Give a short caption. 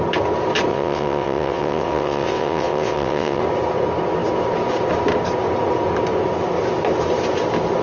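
Scattered light taps and clicks of eggplant pieces being handled and turned in a plastic bowl while coated with cornstarch, over a steady hum.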